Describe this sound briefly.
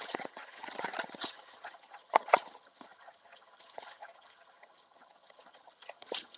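Bicycle jolting over a rough grass field: grass brushing the tyres and irregular rattling knocks from the bike and its front basket.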